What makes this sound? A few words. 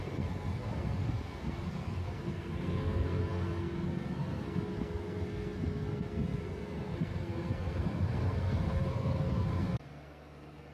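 tractor engine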